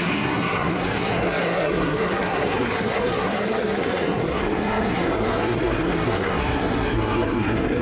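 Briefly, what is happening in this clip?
Embraer E190's twin turbofan engines at takeoff thrust as the jet lifts off and climbs away.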